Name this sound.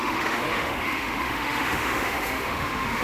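traffic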